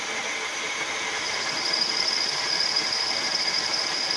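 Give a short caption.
Milling machine spindle running with an end mill cutting into a metal ring part.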